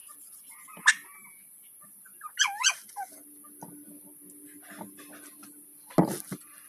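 Meat cleaver chopping raw pork on a wooden board: a sharp chop about a second in, then a heavy chop and a lighter one near the end. In between comes a brief high, squealing yelp from an animal.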